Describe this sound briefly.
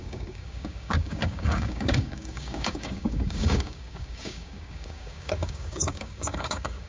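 Hands working in the cargo area of a BMW X5 E53, handling the trim panels and spare wheel: scattered clicks, knocks and rattles.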